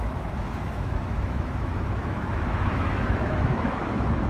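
Steady road-traffic background noise, swelling for a second or so about three seconds in.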